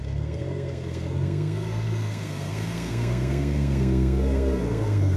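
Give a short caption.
Land Rover Freelander's engine revving as it ploughs through a deep mud puddle, its pitch rising and falling.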